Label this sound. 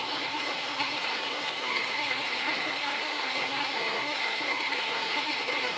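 lathe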